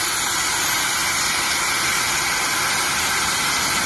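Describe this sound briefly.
LMS Black 5 steam locomotive pulling away with a train.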